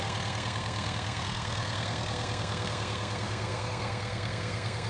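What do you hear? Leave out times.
Diesel engine running with a steady low, even throb.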